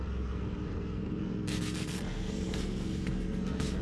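Royal Enfield Interceptor 650's parallel-twin engine running steadily while riding a dirt road. From about two seconds in, irregular bursts of clatter and noise come and go over the engine.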